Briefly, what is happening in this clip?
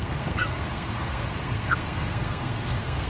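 Young puppies whimpering, with a few short, high, rising squeaks.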